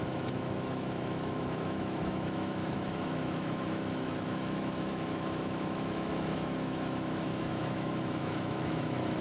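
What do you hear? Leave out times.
Boat's 455 Rocket V8 inboard engine running steadily at constant speed over a steady hiss.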